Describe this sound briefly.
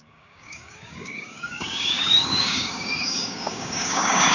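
Rescue helicopter's turbine engine starting up on the ground.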